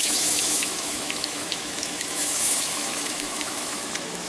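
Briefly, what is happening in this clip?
Battered, bacon-wrapped candy bars deep-frying in a pot of hot grease.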